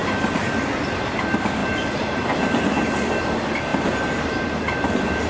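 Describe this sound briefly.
Intermodal freight cars carrying highway trailers rolling steadily past at speed: a continuous rumble and clickety-clack of wheels over rail joints.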